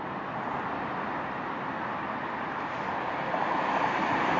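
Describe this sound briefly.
East Midlands Trains HST (InterCity 125) passing at speed, led by a Class 43 power car.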